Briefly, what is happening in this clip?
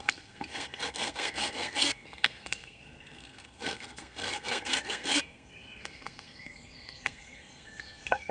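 Bahco Laplander folding saw cutting a stop cut into a sweet chestnut log, with teeth that cut on both the push and the pull stroke.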